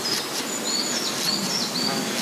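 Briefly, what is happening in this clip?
Tops Tom Brown Tracker knife carving a wooden stick into a feather stick: faint scraping strokes of the blade shaving curls off the wood. Small high chirps repeat in short groups in the background.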